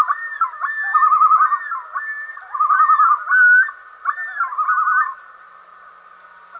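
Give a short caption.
Common loons calling: a string of quick quavering tremolo calls interleaved with rising and falling wailing glides.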